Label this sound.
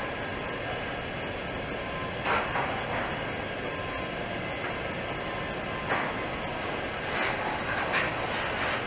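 welding arc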